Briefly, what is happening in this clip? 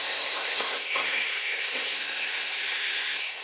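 Angle grinder with a cutting disc cutting through the bars of welded steel wire mesh. The motor runs steadily, and its pitch dips and recovers several times as the disc bites into the steel and comes free.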